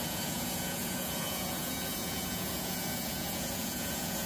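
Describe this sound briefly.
Horizontal band sawmill running, its blade cutting lengthwise through a red cedar log: a loud, steady machine whine made of many fixed tones.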